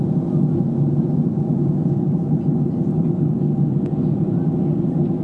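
Steady low drone inside an airliner's cabin in flight: jet engine and airflow noise heard through the fuselage beside a window seat.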